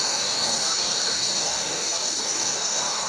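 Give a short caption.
Crickets chirping in a steady chorus: a continuous high trill with a fast, even pulse.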